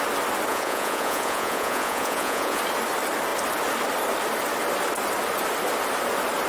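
Steady recorded rain: a continuous even hiss with scattered small drop ticks, used as the audible cover sound of a subliminal affirmation track.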